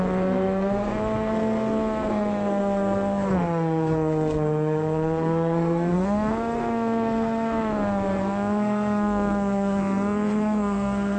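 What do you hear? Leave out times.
Small electric brushless motor (stock 1806, 2400 kV) on a flying wing, spinning a three-blade prop in flight: a continuous motor-and-prop drone that dips and rises in pitch as the throttle changes, with a steady hiss beneath it.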